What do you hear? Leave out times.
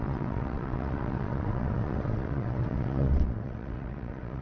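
Car driving at road speed, heard from inside the cabin: steady engine and tyre rumble, with a few brief low thumps.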